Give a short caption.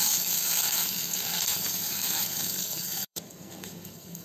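Dosa batter sizzling on a hot iron tawa: a loud hiss starts as the batter is poured and slowly eases off.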